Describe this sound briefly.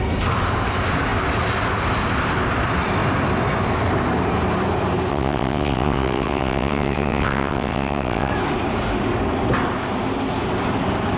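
Big Thunder Mountain Railroad mine-train roller coaster running on its track, heard from aboard the train.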